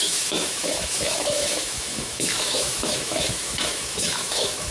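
A metal spatula scraping and tossing minced pork and basil around a carbon-steel wok, with irregular clanks against the pan over a steady sizzle, the gas burner just turned off.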